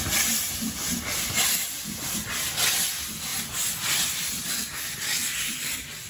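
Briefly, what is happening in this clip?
Steam locomotive exhausting in regular beats with a steady hiss of steam.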